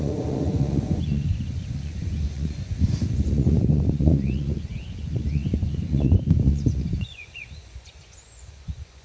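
Wind gusting on the microphone, with small birds chirping now and then. The wind noise drops away about three-quarters of the way through, leaving a quiet outdoor background.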